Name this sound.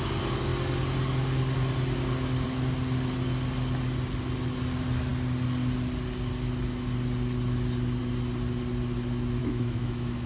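machine hum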